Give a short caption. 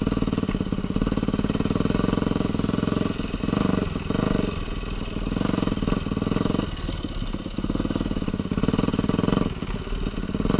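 Dirt bike engine running.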